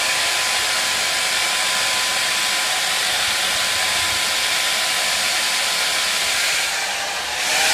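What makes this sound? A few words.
hair dryer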